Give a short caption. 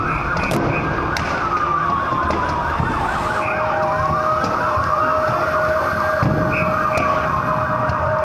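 Emergency vehicle siren wailing in slow cycles, each a quick rise and a long slow fall, over a constant noisy background.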